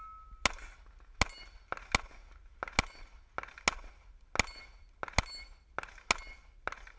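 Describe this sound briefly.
Pistol fired in fast strings of shots, in quick pairs and groups with short pauses between.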